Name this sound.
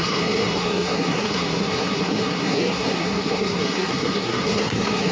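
machine hum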